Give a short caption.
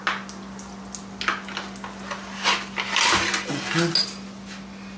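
Metal utensils clicking, knocking and scraping against a wooden cutting board and a roast turkey while it is carved.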